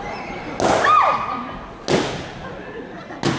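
Inflated latex balloons bursting with loud, sharp bangs, four in a row about a second and a quarter apart. A high shriek falls in pitch after the second bang.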